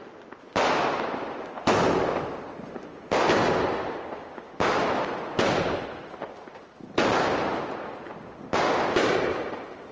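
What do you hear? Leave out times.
Firework battery firing shell after shell.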